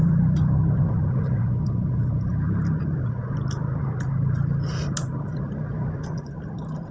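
Small wet clicks and smacks of someone chewing ripe mango and picking slices from a bowl with the fingers, over a steady low hum that fades out about seven seconds in.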